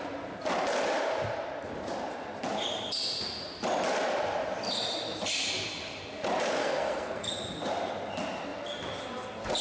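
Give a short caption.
Racketball rally on a squash court.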